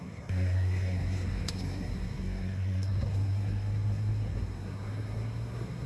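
Steady low engine-like hum, as of a motor vehicle running nearby, starting suddenly about half a second in, with one faint sharp click about a second later.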